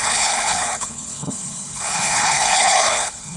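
Handheld rotary tool with a carbide burr grinding a brass part in two bursts of a little over a second each, its whine dropping in pitch as the burr bites into the metal.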